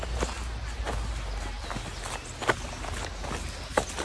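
Footsteps of a person walking on a dirt forest trail, a step every half second to a second, over a steady low rumble.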